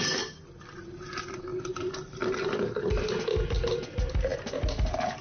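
Ice cubes clatter into a glass jug, then thick blended dragon fruit juice is poured in over the ice, glugging, with a pouring tone that rises slowly as the jug fills.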